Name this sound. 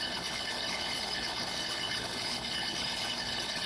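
wire wheel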